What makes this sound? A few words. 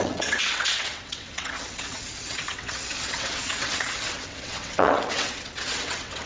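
spray paint can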